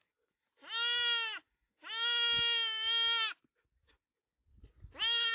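Young goat kid bleating loudly three times: a short bleat about a second in, a long drawn-out one a little after two seconds, and another short one near the end. The kid is bleating while held for castration.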